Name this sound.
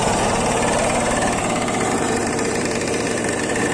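model boat engine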